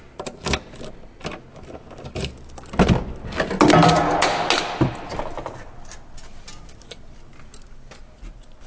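Handling noises at the rear of a Jeep Wrangler TJ: scattered clicks and knocks as the tailgate is opened, with a loud clunking, rattling spell about three and a half seconds in, then gear being shifted about in the cargo area.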